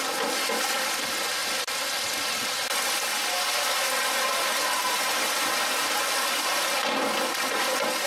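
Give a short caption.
Steady hiss of moving pool water, broken by louder bursts of splashing as divers go off the springboard and into the water.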